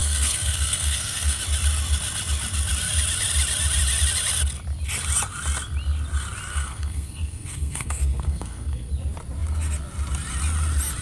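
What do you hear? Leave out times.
Small electric motor and gearbox of a WPL C24 RC crawler truck whining in stop-start bursts as it drives through wet soil under a load, over a choppy low rumble.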